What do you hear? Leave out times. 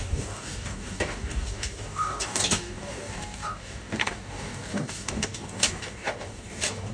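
Handling noise from gloved hands working on a laptop LCD panel: irregular clicks and taps, with rustling of thin plastic gloves.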